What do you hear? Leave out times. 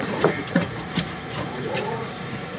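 Scattered light clicks and knocks at irregular intervals from the wooden linkage arms and metal pivot joints of a homemade polygraph duplicator being handled and moved.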